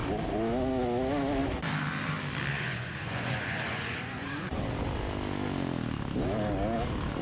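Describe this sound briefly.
Pit bike engine being ridden hard, its pitch rising and falling again and again as the throttle opens and closes.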